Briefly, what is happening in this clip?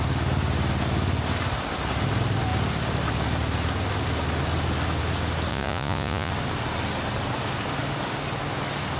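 Heavy rain pouring steadily.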